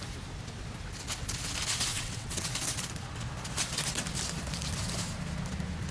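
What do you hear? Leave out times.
A quail trapped in a stick-stake cage flapping and struggling.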